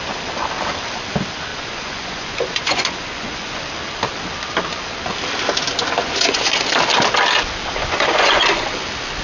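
Light metallic clinking and rattling: a short cluster about two and a half seconds in and a busier run of clinks over the last four seconds.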